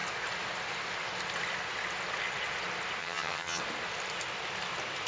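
Steady, even hiss of water, with a few faint clicks.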